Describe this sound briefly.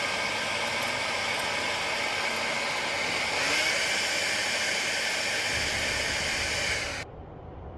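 Loud steady rush of air from a blower, with a motor whine that rises and settles as it starts, driving a small model toroidal axial propeller to spin.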